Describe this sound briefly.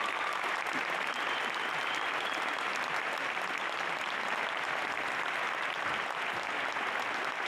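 Audience applauding: many hands clapping in a dense, steady sound that holds its level throughout.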